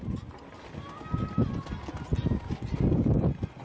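A show-jumping horse lands from a fence right at the start, then canters on a sand arena, its hoofbeats coming as groups of dull thuds.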